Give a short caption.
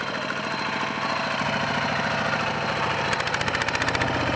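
Single-cylinder diesel engine of a two-wheel walking tractor running steadily under load as it pulls a trailer through mud and water.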